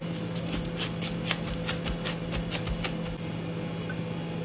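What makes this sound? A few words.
paper towel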